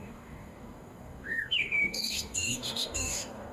Bird singing close in city garden
Bird singing recorded on the balcony close to the singing bird. Some city sounds in the background.
loud, summer, urban, close, bird, sing, city, dogs